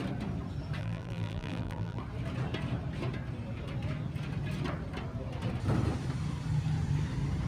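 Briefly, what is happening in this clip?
Busy street-side ambience.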